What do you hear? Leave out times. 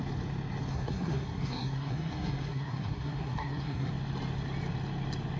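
John Deere 5050 tractor's three-cylinder diesel engine running steadily as it drives across the field with a rotavator mounted behind.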